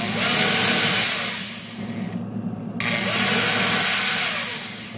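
Corded electric drill run twice, about two seconds each, its motor spinning up and winding down each time while it bites into metal, starting shallow spot holes through a bearing bracket's mounting holes into an aluminium frame.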